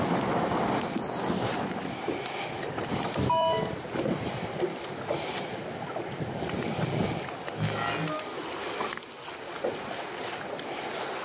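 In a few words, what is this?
wind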